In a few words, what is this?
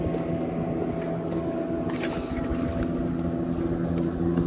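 engine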